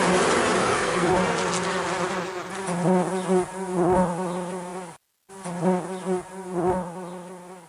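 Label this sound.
honeybee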